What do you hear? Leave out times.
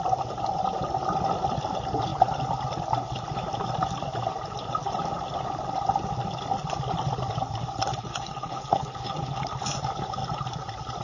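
Air venting from a copper standard diving helmet, heard underwater through the camera: a steady rushing bubble noise with a few faint clicks.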